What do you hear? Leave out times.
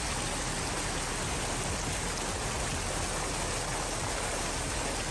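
Steady downpour of rain falling and pattering on the ground and surfaces.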